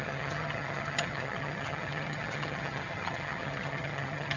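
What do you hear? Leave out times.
Model railroad freight cars rolling steadily along the track, a continuous rumble of small wheels on rail.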